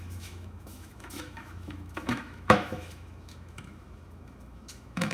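Handling clatter: light clicks and rustles, with one sharp knock a little under three seconds in and a few more knocks near the end.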